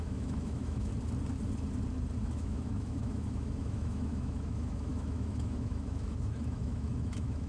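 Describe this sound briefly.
Cessna 152's four-cylinder Lycoming engine running at low power with a steady hiss of rushing air on final approach.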